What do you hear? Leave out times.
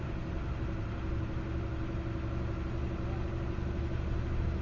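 A moving road vehicle's engine runs steadily, with tyre and wind noise, while a bus overtakes close alongside.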